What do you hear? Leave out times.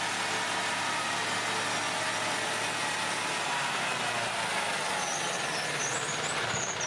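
Homemade sawmill's small engine running steadily while the saw cuts a dry board.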